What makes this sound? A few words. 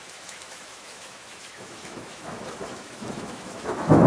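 thunder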